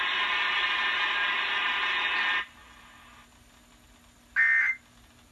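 Emergency Alert System test audio over a radio: a steady, noisy signal cuts off about two and a half seconds in, and a short high burst follows near the end.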